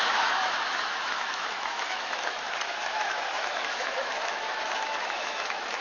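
Audience applauding, loudest at the start and slowly dying down.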